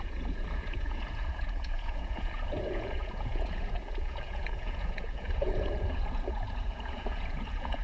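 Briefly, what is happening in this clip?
Underwater ambience from a camera housing.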